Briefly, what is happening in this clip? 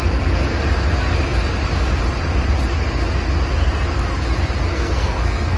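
Low, steady diesel rumble of a Metrolink train's locomotive pulling out some way down the track.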